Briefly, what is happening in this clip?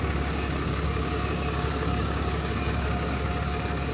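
6.7-litre Cummins inline-six turbodiesel in a Dodge Ram 5500 idling steadily.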